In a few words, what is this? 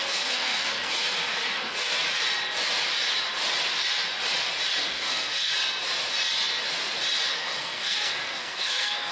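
processing machinery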